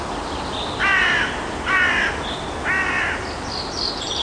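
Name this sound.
bird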